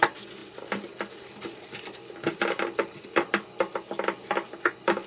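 Plastic cling film crinkling in quick, irregular small crackles as it is pressed by hand into a square mould.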